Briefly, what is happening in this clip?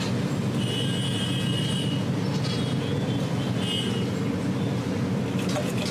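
A loud, steady, low machine drone, like a kitchen fan or blower running, with a few light clinks of steel utensils against a steel bowl scattered through it.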